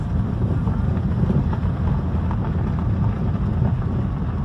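Cabin sound of a Smart ForTwo 450, with its small 0.6 turbo three-cylinder engine, driving slowly along a dirt track: a steady low rumble of engine and tyres on the rough surface, with a few light ticks.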